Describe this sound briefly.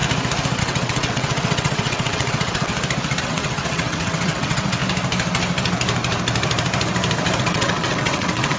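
A 6.5 hp petrol engine runs steadily, belt-driving a rice-husk grinding mill that is milling husks into fine bran.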